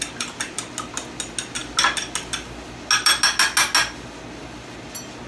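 Fork beating eggs in a small glass bowl: quick, even clicks of metal on glass, about six a second, louder for about a second after two and a half seconds in, then stopping.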